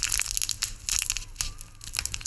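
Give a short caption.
Close-up crinkling and crackling of a small wrapper being worked at by hand while trying to open it.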